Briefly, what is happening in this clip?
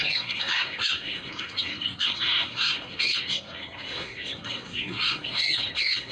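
Alexandrine parakeet calling: many short, loud calls in quick succession, some dropping in pitch.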